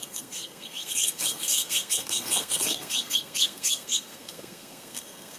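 A songbird giving a rapid run of short, sharp chattering call notes, about five a second, growing louder in the middle and stopping about four seconds in.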